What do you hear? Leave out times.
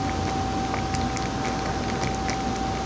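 Creamy soup-and-sour-cream sauce simmering over chicken in a skillet: faint, irregular little pops and crackles, with a thin steady hum underneath.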